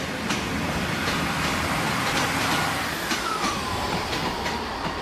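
Northern Class 158 diesel multiple unit running past at a platform: a diesel engine drone, wheels clicking over rail joints, and a whine that falls in pitch about halfway through and then holds steady.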